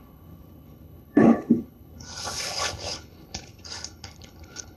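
Raw chicken strips being put into a stainless steel bowl and handled: a knock against the bowl about one and a half seconds in, then a short wet rustling and a few soft clicks.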